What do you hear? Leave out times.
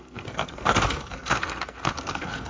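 Frozen seasoned French fries being poured from a plastic bag onto a parchment-lined baking sheet: hard fries clattering and rattling together, with the bag crinkling.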